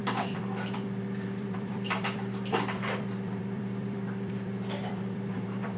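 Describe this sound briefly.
Scattered clicks and knocks.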